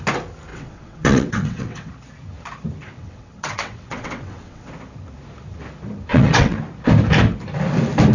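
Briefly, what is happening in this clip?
Scattered knocks, bumps and rustling of someone moving about and handling things in a small room.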